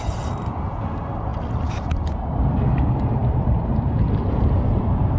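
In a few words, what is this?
wind, fishing reel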